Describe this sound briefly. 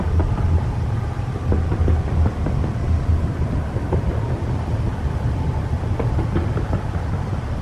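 Fireworks going off one after another: continuous low booms mixed with many sharp crackles and pops.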